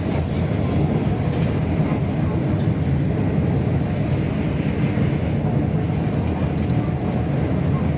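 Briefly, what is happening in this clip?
Steady low rumble of a GWR Class 802 train running at speed, heard from inside the passenger coach: wheels on rail and running noise at an even level, with a few faint ticks.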